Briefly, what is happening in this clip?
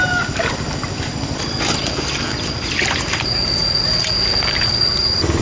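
Water splashing and trickling as a push net is worked through a fish pond and fish are lifted dripping into a basin of water, with scattered short knocks. A steady high-pitched whine comes and goes behind it.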